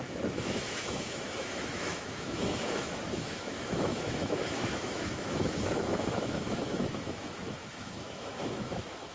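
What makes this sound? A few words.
sailboat wind and water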